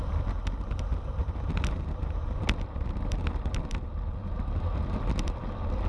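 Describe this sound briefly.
Wind rushing over the microphone of a camera on a racing bicycle at speed: a loud, steady low rumble, with frequent sharp clicks and knocks.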